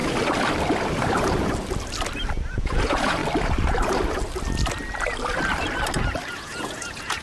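Gulls calling in short, repeated cries over wind buffeting the microphone, the wind easing about six seconds in.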